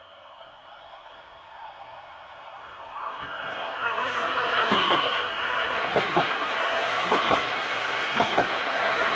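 Regional multiple-unit train passing close by: a whine that rises in pitch as it approaches, then loud running noise with pairs of wheel clacks about once a second as each bogie passes.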